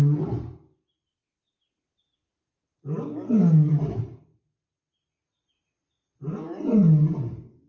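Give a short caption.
Male lion roaring.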